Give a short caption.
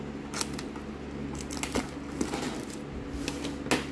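Clear plastic shrink-wrap being picked at, torn and peeled off a hard plastic case by hand: irregular crinkling and crackling with sharp tearing snaps.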